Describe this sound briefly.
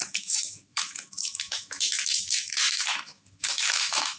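Hands kneading the two parts of Shilpkar epoxy clay together right by the microphone: irregular crackling and rustling rubs.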